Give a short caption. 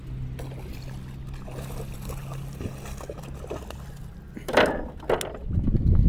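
A hooked toman (giant snakehead) thrashing at the surface, its splashing churning the water.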